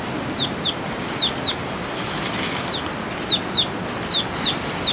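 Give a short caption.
A bird cheeping: a long series of short, high, falling chirps, often in quick pairs.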